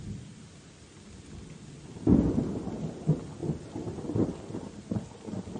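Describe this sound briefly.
Steady rain with rolling thunder.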